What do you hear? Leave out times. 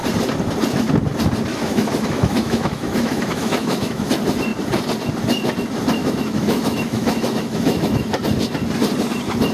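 Peckett 0-6-0 saddle tank steam locomotive running along the line, heard from the cab, with wheels clattering on the rails.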